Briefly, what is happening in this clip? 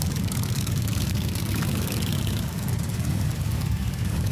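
Many heavy cruiser and touring motorcycles, a trike among them, riding slowly past in a continuous column, their V-twin engines running loud and steady.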